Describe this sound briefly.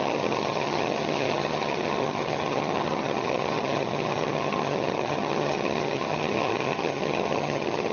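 Helicopter running steadily while it sits on the ground at a landing zone, a loud even rush of engine and rotor noise.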